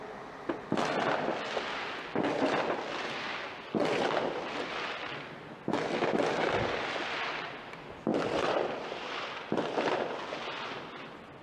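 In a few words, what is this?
fireworks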